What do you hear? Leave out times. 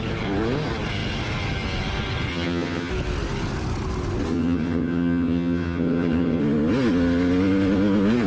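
Yamaha YZ250 two-stroke dirt bike engine being ridden hard around a motocross track, heard from on board. The pitch climbs as the throttle is held open and drops back at gear changes and corners, several times over.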